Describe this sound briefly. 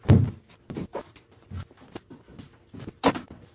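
Pieces of split firewood clunking and knocking against each other as they are picked up and set down, irregular knocks with some in quick pairs and a few scrapes.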